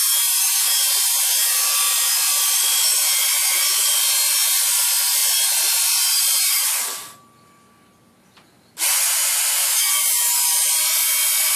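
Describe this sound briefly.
Work Sharp electric belt sharpener grinding the steel edge of a shovel blade, a loud steady hiss.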